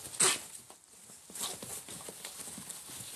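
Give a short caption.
Five-week-old puppies scrabbling through shredded paper in a plastic kiddie pool: paper rustling and crinkling, with claws ticking and tapping on the plastic.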